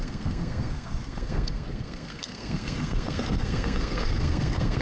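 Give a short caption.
E-mountain bike riding fast over a rough grass and gravel trail: tyres rumbling and the bike rattling and knocking over bumps, with wind on the microphone.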